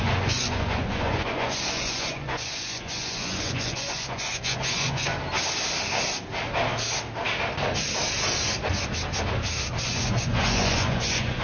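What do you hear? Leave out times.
Aerosol spray-paint can hissing in many short bursts, started and stopped again and again, as grey paint is sprayed onto metal parts.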